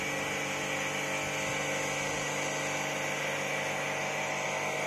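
Steady, even hum of a pressure washer's motor running while its jet sprays water, with no change in pitch; it cuts off abruptly at the very end.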